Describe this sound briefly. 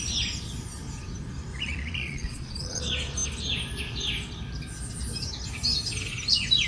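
Forest birds singing.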